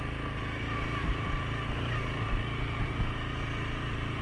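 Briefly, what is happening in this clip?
Suzuki King Quad 750 ATV's single-cylinder four-stroke engine running steadily while riding, its pitch drifting gently up and down, with a few short knocks scattered through.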